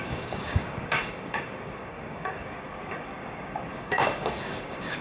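Wooden spoon knocking and scraping against a stainless steel saucepan while stirring butter and flour into a roux: a handful of sharp taps at irregular intervals, the loudest about four seconds in.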